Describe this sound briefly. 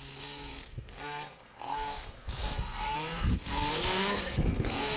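Smartech 23cc Bigfoot RC truck's two-stroke gas engine with a DDM tuned pipe, revving up and falling back again and again as the throttle is worked.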